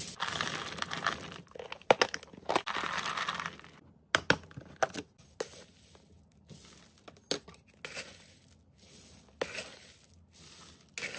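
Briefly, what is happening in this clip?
Dry rodent kibble and pellets scooped and poured into a clear plastic bin, rattling against the plastic and each other in long pours and short scoopfuls, with a plastic food bag crinkling as it is opened and emptied.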